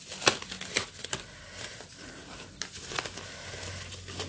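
Paper being handled: banknotes and savings-challenge sheets rustling and crinkling softly, with several sharp clicks and taps.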